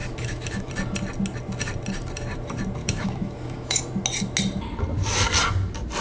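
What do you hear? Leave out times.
Kitchen food preparation.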